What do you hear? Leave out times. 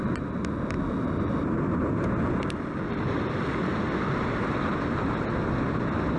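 Rough sea surf, waves breaking and churning against rocks in a steady rushing roar that swells and eases, with wind buffeting the microphone.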